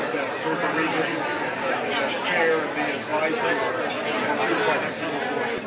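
Crowd chatter: many people talking at once, a steady babble of overlapping voices with no single voice standing out.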